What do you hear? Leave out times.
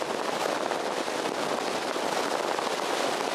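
Wind rushing over a roof-mounted camcorder's microphone as the car drives at road speed: a steady, rough rushing noise with scattered small crackles, mixed with road noise.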